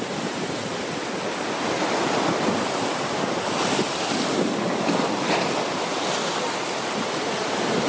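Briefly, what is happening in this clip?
Storm waves breaking and surging against concrete breakwaters, with wind buffeting the microphone.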